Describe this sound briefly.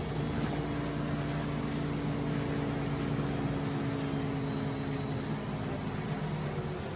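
LiAZ-5292.65 city bus's engine and drivetrain heard from inside the passenger cabin: a steady hum with a low whine.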